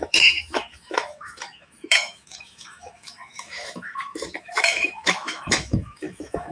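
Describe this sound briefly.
Close-up eating sounds: an irregular string of sharp clicks and smacks from chewing and lips, mixed with a spoon knocking on a rice plate.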